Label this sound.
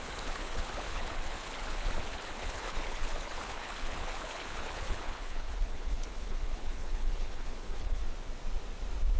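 creek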